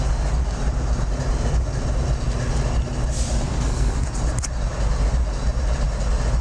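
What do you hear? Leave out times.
Diesel freight locomotives rolling slowly past: a steady low engine rumble from the high-hood road switchers and the GE ES44AC, with wheels running on the rails.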